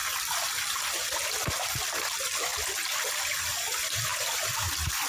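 Shallow forest stream trickling steadily, with a few brief faint knocks.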